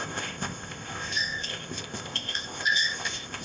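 Dry-erase marker squeaking on a whiteboard while a word is written: a string of short, high squeaks starting about a second in.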